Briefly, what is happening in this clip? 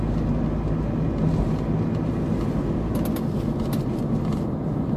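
Car driving on a paved road, heard from inside the cabin: a steady low rumble of tyres and engine.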